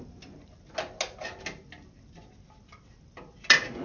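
Light clicks and taps of a Ubiquiti airFiber 24HD radio's plastic housing being handled and tilted, scattered through the first half, with one louder knock near the end.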